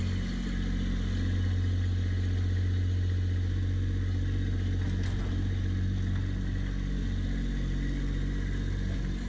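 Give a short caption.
Kubota B2601 compact tractor's three-cylinder diesel engine running steadily under load as the front-end loader bucket digs at tree roots.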